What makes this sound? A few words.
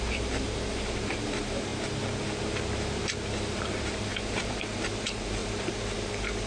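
eating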